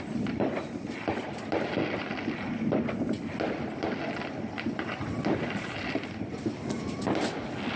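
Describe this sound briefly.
Distant fireworks going off: an irregular run of sharp bangs and pops.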